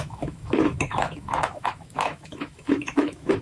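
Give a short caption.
Dry clay being bitten and chewed close to the microphone.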